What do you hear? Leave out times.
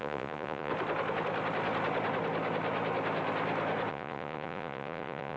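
Bell 47 helicopter's piston engine and rotor running steadily and loud as it sets down at the camp.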